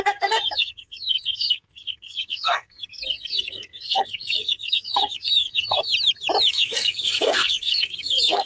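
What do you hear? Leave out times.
A brood of Aseel chicks peeping continuously in rapid, high chirps.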